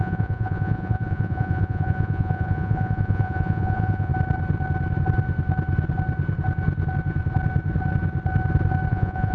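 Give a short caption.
Several motorcycles and scooters idling while stopped in a queue, a steady low rumble. A constant high-pitched tone sounds over it without a break.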